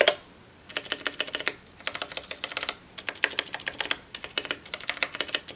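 Keys of a Drop CTRL mechanical keyboard pressed in several quick runs of clicks with short pauses between them. This demonstrates its stabilized keys, whose stabilizers have been clipped, lubed and band-aid modded.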